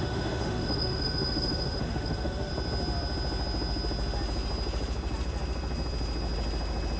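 Robinson R66 helicopter heard from inside its cockpit in flight: the rapid pulsing beat of the two-bladed main rotor under a steady high whine from the turbine drive.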